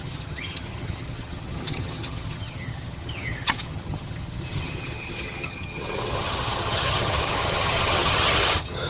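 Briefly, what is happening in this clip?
Three long breaths blown into a tinder bundle holding a bow-drill ember, to bring it to flame: each a steady rush of air that swells.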